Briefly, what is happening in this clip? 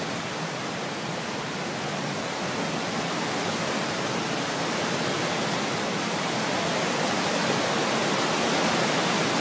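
Steady rush of heavy rain on a city street, mixed with tyres hissing through standing water as traffic drives by.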